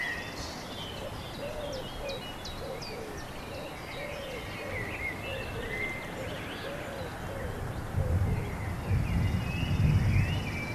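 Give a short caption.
Several songbirds chirping and singing in spring woodland.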